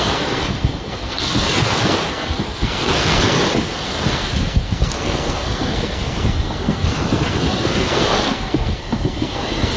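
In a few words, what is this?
wind and waves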